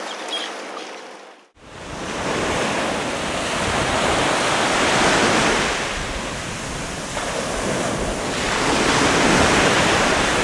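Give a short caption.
Outdoor shore and sea sound in three stretches. First a soft airy hiss with a few faint bird calls.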